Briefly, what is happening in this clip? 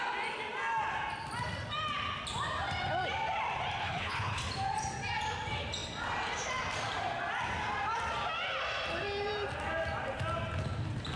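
Indoor basketball game: a basketball bouncing on a hardwood gym floor amid overlapping voices of players and spectators, echoing in the large hall.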